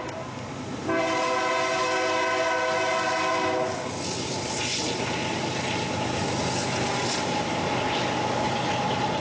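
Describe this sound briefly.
Train horn sounding four blasts of a multi-tone chord.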